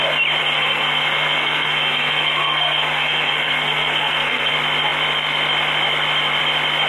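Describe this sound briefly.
Steady electrical hum and a high whine from the live-stream audio feed.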